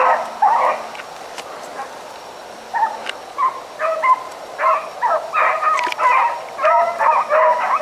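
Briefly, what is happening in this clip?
Rabbit-hunting dogs baying on a rabbit's trail.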